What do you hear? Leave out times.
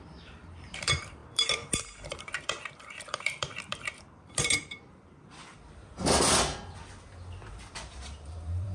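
A metal spoon clinking and scraping against a glass bowl as a thick sauce is stirred, in a quick run of sharp clinks.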